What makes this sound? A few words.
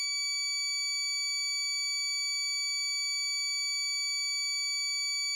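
tone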